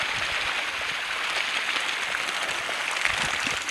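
Water splashing and churning as a beach seine packed with vendace is dragged into the shallows, the fish thrashing in the net. Two dull low thuds come about half a second in and near the end.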